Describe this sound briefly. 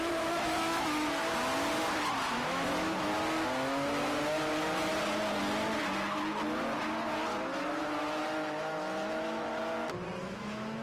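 Drift cars sliding in tandem, a Nissan 350Z, a BMW E30 and a Mazda RX-7, with their engines revving up and down over continuous tire squeal.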